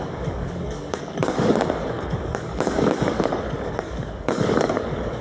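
Bon Fireworks 'Endeavour' firework cake firing its shots one after another, with a dozen or so sharp bangs at uneven intervals as the shells burst.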